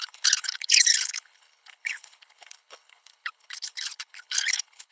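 Crinkling and rustling as a Christmas bow and greenery are handled and fastened on, in short irregular bursts, loudest about a second in.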